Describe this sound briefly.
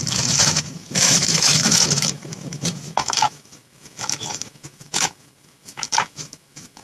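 Plastic and foil snack wrappers crinkling and rustling in stretches, with many small clicks and taps as packets and sweets are handled and set down on a plastic plate.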